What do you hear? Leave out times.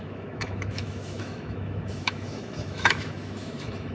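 Metal fork and spoon clinking and scraping on a ceramic plate of rice and duck: a handful of sharp clinks.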